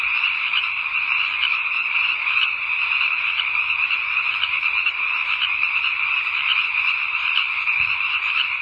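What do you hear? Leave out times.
Dense, steady chorus of many frogs calling at once, with no break.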